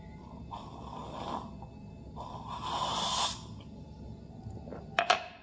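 A person tasting a hot latte: two long, noisy breathy draws over the cup, the second louder, then the ceramic cup set down on the stone counter with two sharp knocks near the end.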